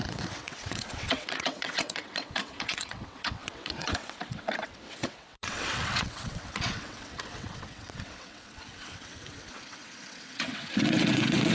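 A run of sharp clicks and knocks. About a second and a half before the end, a KTM 250 SX single-cylinder two-stroke engine comes in suddenly and keeps running.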